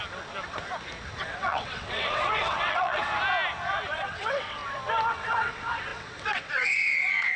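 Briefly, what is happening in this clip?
Rugby players and spectators calling out, voices indistinct and scattered across the field.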